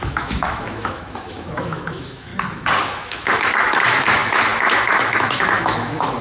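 Table tennis ball clicking off bats and the table in a rally. The clicks are spaced out at first, then come as a louder, rapid run from about three and a half seconds in until just before the end.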